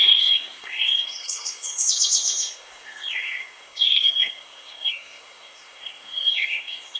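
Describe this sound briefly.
Several woodland songbirds singing phrase after phrase, some phrases fast trills, over a faint steady hiss of a shallow stream and breeze in the trees.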